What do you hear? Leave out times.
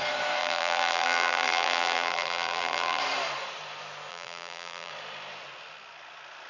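Kioti KL7320 tractor's diesel engine running at 540 PTO rpm under load on a PTO dynamometer, a loud, steady mechanical noise.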